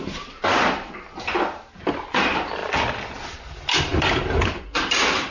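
A series of clunks, knocks and rattles from the compact tractor's seat and hydraulic fittings being handled and moved, the loudest about half a second in.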